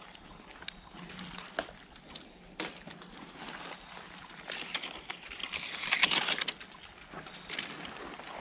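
Dry leaf litter and pine bark rustling and crackling as someone shifts around a tree trunk, with a few sharp clicks and a louder burst of rustling about six seconds in.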